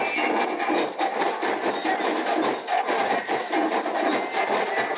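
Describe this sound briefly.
Marching band drum section beating a fast, steady rhythm.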